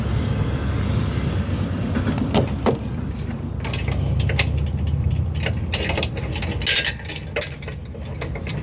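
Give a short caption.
Trailer being unhooked from a pickup's ball hitch: steel safety chains clinking and the coupler and hitch parts clanking in irregular short metal clicks.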